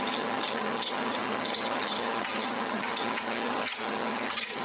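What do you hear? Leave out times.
A chiller hums steadily throughout.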